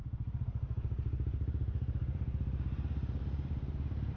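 Small motorcycle and scooter engines running close by in slow street traffic: a loud, steady low rumble with a quick pulse.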